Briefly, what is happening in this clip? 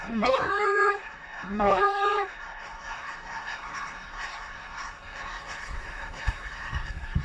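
Canada geese honking in several separate bouts.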